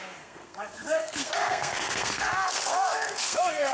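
Paintball markers firing a few sharp pops, mostly near the start, with distant shouting from players over the rest.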